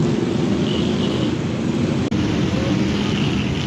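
Samosas deep-frying in a karahi of hot oil, a steady sizzle, over constant street traffic noise. A single click about two seconds in.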